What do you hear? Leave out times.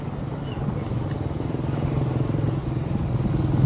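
Traffic noise with a motor vehicle's engine running.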